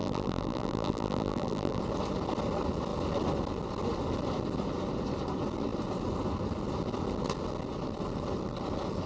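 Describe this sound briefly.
Ilyushin Il-96-300 airliner rolling out on the runway after touchdown, heard inside the cabin: a loud, steady rush of its Aviadvigatel PS-90A turbofans and airflow that grows gradually quieter as the aircraft slows.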